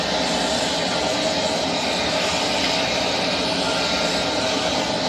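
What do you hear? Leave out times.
Handheld gas torch flame burning steadily with a continuous rushing roar as it is played into a crucible.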